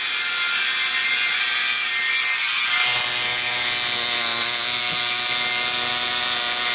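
Electric tattoo machine buzzing steadily as its needle works ink into skin. It dips briefly a little under two and a half seconds in, then picks up again with a deeper hum underneath.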